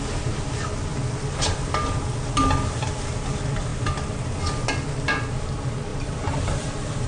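Chicken frying with a steady sizzle in a stainless-steel wok while a metal spatula stirs and turns it. The spatula scrapes and clinks against the wok every second or so.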